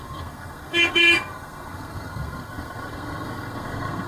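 A vehicle horn sounds two quick beeps, a short one then a slightly longer one, over the steady low rumble of engine and road noise from a motorbike ride.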